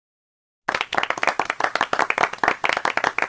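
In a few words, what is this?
applause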